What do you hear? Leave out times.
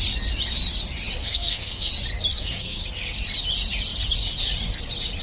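Several small songbirds singing and chirping together, a continuous high twittering chorus.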